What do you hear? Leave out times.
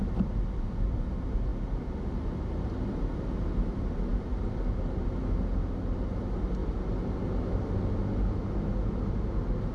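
A car driving along a road, heard from inside the cabin: a steady low rumble of tyre and road noise with engine hum.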